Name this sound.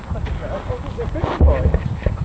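voices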